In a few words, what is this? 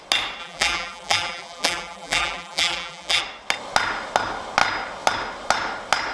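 hammer on anvil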